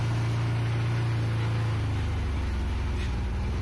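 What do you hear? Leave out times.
Engine of an off-road vehicle running as it drives over rough ground.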